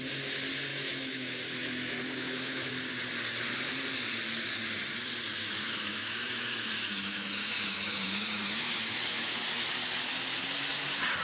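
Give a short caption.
Superstock pulling tractor's turbocharged engine at full power under load while dragging the sled.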